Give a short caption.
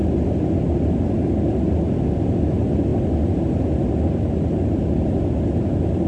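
Steady low rumble inside an airliner cabin as the jet taxis on the ground: engine noise and wheel rumble, even in level, with a faint constant hum.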